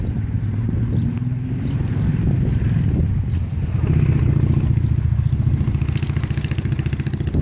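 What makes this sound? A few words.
engine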